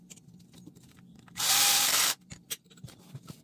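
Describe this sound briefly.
Electric drill fitted with a small disc bit, running in three short bursts with a steady whine against the top of an aluminium soda can. Light clicks and taps from handling the cans come between the bursts.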